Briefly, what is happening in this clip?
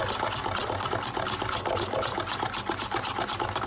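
A spoon stirring quickly in a plastic cup, giving a fast, even run of small scrapes and clicks against the cup's sides.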